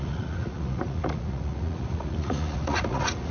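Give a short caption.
Small sharp clicks in a few short groups from the SEL button on a Suzuki Burgman 400's instrument panel being pressed to step the oil-change interval down, over a faint steady low hum.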